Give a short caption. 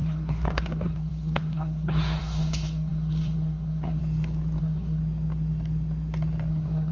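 Steady low hum.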